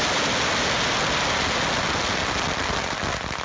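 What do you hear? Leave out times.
A large spread of boxed firecrackers going off together on the pavement, making a dense, unbroken crackle of bangs.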